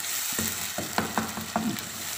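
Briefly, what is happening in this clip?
Chopped onions and tomatoes frying in oil in a pot, giving a faint steady sizzle.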